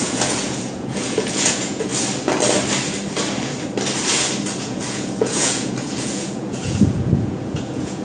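Small plastic Lego bricks being handled, a light, irregular clicking and rustling, with a soft low knock about seven seconds in.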